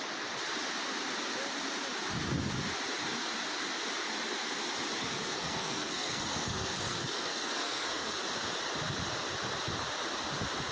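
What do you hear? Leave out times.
Mountain waterfall and the rocky stream below it rushing steadily.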